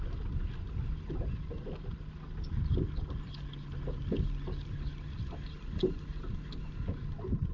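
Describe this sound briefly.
Small waves knocking irregularly against the hull of a small fiberglass boat, with wind rumbling on the microphone.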